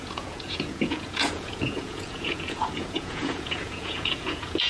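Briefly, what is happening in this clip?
Close-miked eating sounds: wet chewing and smacking of shrimp, with many small clicks.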